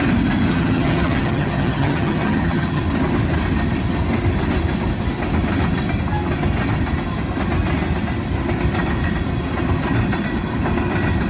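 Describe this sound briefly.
Freight train of Reading & Northern open-top hopper cars rolling steadily past, with the wheels clacking over the rail joints.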